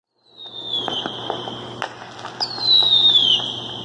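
Fireworks: two whistling shells, each whistle falling in pitch, with several sharp cracks and bangs among them over a low steady hum.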